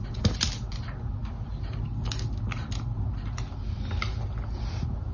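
Brussels griffon in a plastic cone collar shuffling at its metal food bowl: scattered light clicks and scrapes, loudest about half a second in, with a faint steady room hum underneath.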